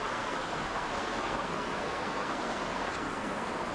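Sea surf washing over the rocks below, a steady rush of breaking water.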